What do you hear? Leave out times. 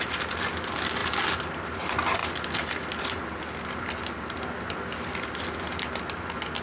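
Clear plastic bags of model-kit parts crinkling and rustling as they are handled, in dense bursts for most of the first two-thirds.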